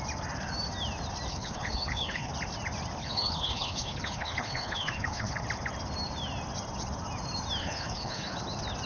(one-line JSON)
{"title": "Moscow, Shipilovskiy pr - Morning Campfire, Birds etc.", "date": "2010-05-24 06:10:00", "description": "Morning, Birds, Campfire, Street Traffic", "latitude": "55.60", "longitude": "37.70", "altitude": "148", "timezone": "Europe/Moscow"}